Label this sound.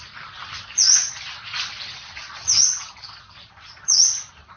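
bird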